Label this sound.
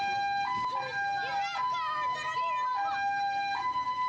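siren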